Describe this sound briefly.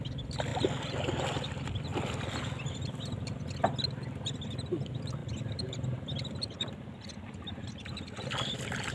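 Water lapping and trickling against the hull of a small wooden boat.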